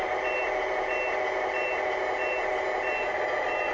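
Tamiya RC tow truck backing up, its sound unit sounding a reversing beeper: a high beep about three times every two seconds, over the truck's steady whine.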